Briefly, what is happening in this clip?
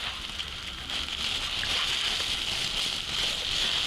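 Bubble wrap crinkling and crackling as it is folded and wrapped by hand, with scattered sharp little crackles.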